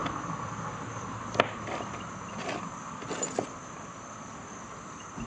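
Insects chirring steadily in a high, unbroken drone, with a few light clicks and rattles of small sewing notions (buttons, spools) being handled in a drawer; one sharper click comes a little under one and a half seconds in.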